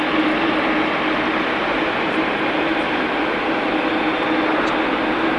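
A Boeing 787 Dreamliner's jet engines at taxi power as the airliner rolls along the taxiway. It makes a steady rushing hum with a constant low drone running through it.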